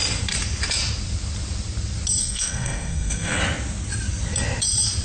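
Metal surgical instruments clinking and clicking a few times at irregular intervals during an operation, over a steady low hiss.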